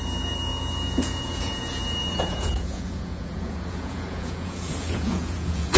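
Passenger doors of an Iveco Dekstra LF38 CNG minibus closing: a steady high warning tone sounds while they close and cuts off about two and a half seconds in, with a couple of clicks from the door mechanism. The CNG engine idles steadily underneath, and a loud knock comes near the end.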